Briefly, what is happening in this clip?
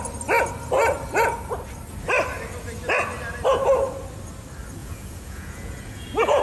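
Dogs barking in repeated short barks.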